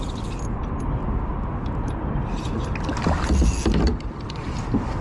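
Handling noise in a plastic kayak: a steady low rumble with scattered light clicks, then a burst of loud knocks and thumps about three and a half seconds in as the spinning reel and hand knock against the hull and camera.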